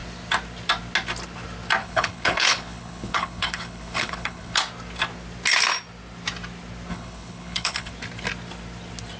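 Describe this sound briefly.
Scattered small metal clicks and clinks of an Allen wrench and cap screw being turned and handled at a mini lathe's rear cover, with a few louder clinks, over a faint steady low hum.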